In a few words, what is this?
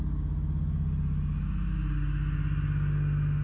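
drone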